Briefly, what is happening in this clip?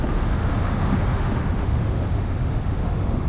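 Wind rush and rolling noise from a Yamaha RD 350 slowing down and pulling off the track with a technical problem, getting steadily quieter as it loses speed.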